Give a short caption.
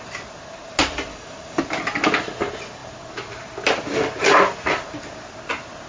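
Plastic clicks, knocks and clatter of a Toshiba VC-8300 vacuum cleaner's housing being handled as its dust compartment lid is unlatched and opened and the filter is lifted out. The sharp clicks come in an irregular series.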